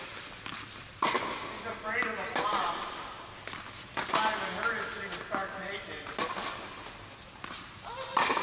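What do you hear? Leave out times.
Tennis ball struck by rackets and bouncing on an indoor hard court during a rally, sharp pops ringing in a large echoing hall.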